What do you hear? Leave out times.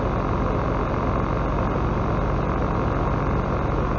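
Semi-truck's diesel engine and road noise heard inside the cab, a steady drone as the truck drives slowly in heavy traffic.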